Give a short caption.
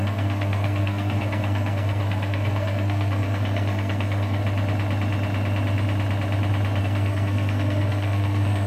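Front-loading washing machine running mid-programme: a steady low hum with a faint, fast whirr over it.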